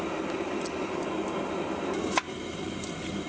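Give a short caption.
Burner of a small metal-melting furnace running steadily with a loud rushing noise while it heats a crucible of brass to melting.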